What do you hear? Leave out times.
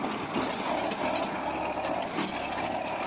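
Chetra crawler bulldozer's diesel engine running steadily under heavy load as the machine crawls up over a snow-covered bank, with mechanical clatter from the running gear.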